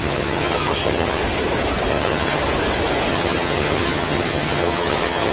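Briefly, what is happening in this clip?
Boxcars and tank cars of a Norfolk Southern manifest freight train rolling past close by: steel wheels running on the rails in a loud, steady rumble.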